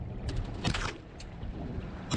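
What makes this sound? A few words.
gunshot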